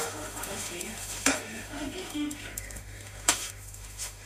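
Metal spatula scraping and knocking against a dosa pan and a steel plate as an egg dosa is served. There are three sharp metal clinks over a light sizzle.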